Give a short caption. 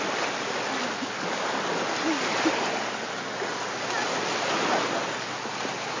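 Small sea waves washing onto a sandy beach: a steady noisy wash that swells and eases, with wind buffeting the microphone.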